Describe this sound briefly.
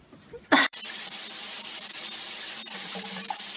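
A cat's paws knocking and scratching on a cardboard box as it bats at a toy poking through a hole, irregular taps and scrapes with a few sharper thumps.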